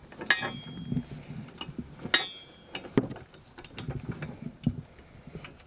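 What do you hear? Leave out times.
Socket ratchet clicking in short, uneven strokes while a hitch bolt is driven into a minivan's frame, with sharp metal clinks.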